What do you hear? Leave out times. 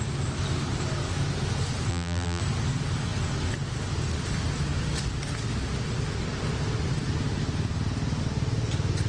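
Steady low rumble of road traffic, engines humming without let-up and no single event standing out.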